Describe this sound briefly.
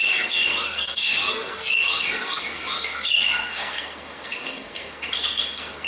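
Cockatiels chirping.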